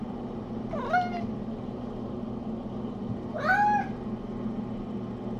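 Domestic cat meowing, four short calls about two seconds apart, each rising and falling in pitch.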